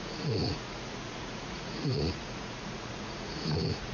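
French bulldog snoring in its sleep, three snores about a second and a half apart.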